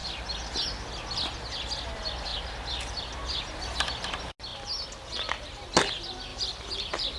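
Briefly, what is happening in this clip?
Small birds singing, with many short high chirping notes repeated throughout.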